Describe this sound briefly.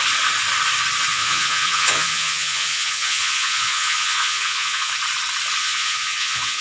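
Hot oil sizzling steadily around a cornstarch-coated pompano deep-frying in a wok, with a few light clicks.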